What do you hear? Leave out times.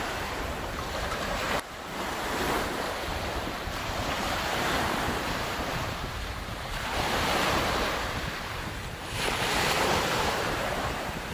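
Small waves breaking and washing up a gravel-and-shell beach.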